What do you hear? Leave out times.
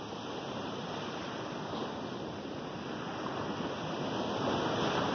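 Ocean surf breaking on a sandy beach.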